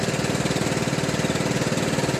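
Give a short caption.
Small engine running at a steady speed, an even hum with no change in pitch.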